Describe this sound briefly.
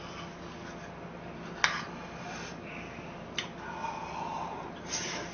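Table utensils clicking against dishes: a few isolated clinks.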